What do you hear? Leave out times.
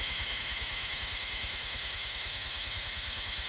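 1500 W handheld fiber laser welder running as it welds a seam between metal plates.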